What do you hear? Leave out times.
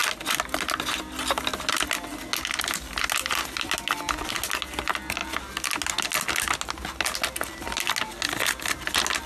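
Gravelly paydirt rattling out of a plastic bag onto a plastic classifier over a gold pan, in bursts of dense clicking as the bag is shaken, with the bag crinkling.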